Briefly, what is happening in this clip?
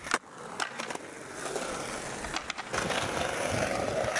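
Skateboard wheels rolling over smooth concrete, swelling and fading as the board passes, broken by many sharp clacks of the tail popping and the board landing as trick after trick is tried.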